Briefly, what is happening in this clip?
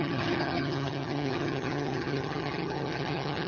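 Helicopter in flight.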